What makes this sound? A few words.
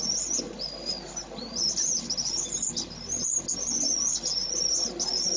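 swift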